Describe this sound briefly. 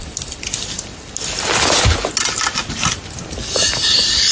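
Hot liquid poured from a kettle into a stainless steel camp cup, the stream splashing into the cup.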